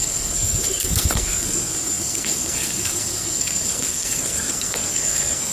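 A few sharp knocks and clicks from handling a wooden stick and a plastic basket on sandy ground: one at the start, a quick cluster about a second in, and a single click near the end. A steady high-pitched whine sounds throughout.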